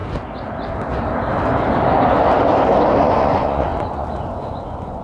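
A vehicle passing on the street, its road noise swelling to a peak about three seconds in and then fading away.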